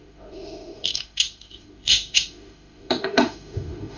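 Hands handling a crocheted doll head and its embroidery thread: soft rustling with a few sharp clicks, two close pairs about one and two seconds in and a short cluster near the end.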